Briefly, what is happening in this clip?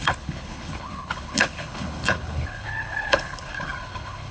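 Kitchen knife slicing through a root onto a wooden chopping board: irregular sharp knocks, sometimes several in quick succession. Chickens cluck now and then in the background.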